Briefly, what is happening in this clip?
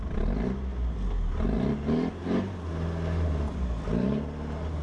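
Land Rover Defender 90's engine revving up and dropping back over and over as the vehicle has another go at a muddy bank, with a low rumble throughout and scattered knocks and clatters.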